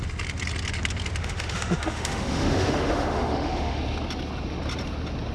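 Car driving, heard from inside the cabin: a steady low engine and road hum. A scatter of sharp ticks runs through the first half, and a swell of rushing noise comes about halfway through.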